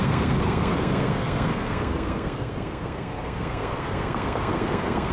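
Steady rushing noise with no clear tone, easing slightly about two and a half seconds in.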